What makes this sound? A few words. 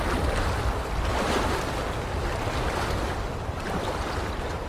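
water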